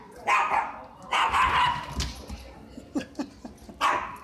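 A dog barking in separate loud barks: one about half a second in, a longer one from just after a second, a few quieter ones around three seconds, and a last loud bark at about four seconds.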